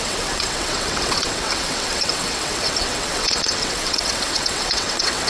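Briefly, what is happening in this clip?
Small plastic clicks and taps from a MotorGuide handheld remote's red plastic case, circuit board and rubber keypad being handled and fitted together. A few scattered clicks come first.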